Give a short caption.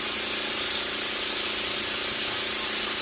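Sliced white button mushrooms sizzling steadily in a nonstick frying pan over a steady low hum.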